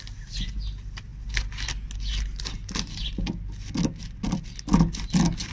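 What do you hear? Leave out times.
Scissors cutting and snipping at a thin polypropylene plastic bag, with the bag crinkling under the hands. The snips and rustles come in irregular runs.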